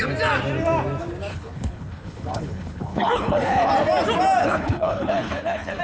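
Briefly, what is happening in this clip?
Several men shouting and calling to one another during a five-a-side football game, overlapping and unclear.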